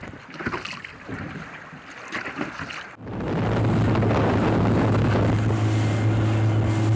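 Irregular, shifting noise for about four seconds, then suddenly the steady drone of a boat's engine running at speed, with wind on the microphone and rushing water spray.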